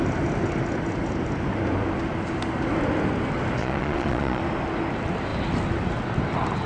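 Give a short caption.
Jet aircraft engines running on the runway.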